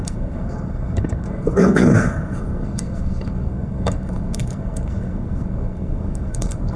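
A paper worksheet being slid and handled on a desk: a brief rustle about one and a half seconds in, then faint scattered ticks and taps.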